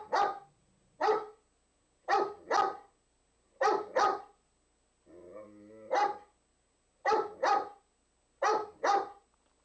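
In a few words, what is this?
dog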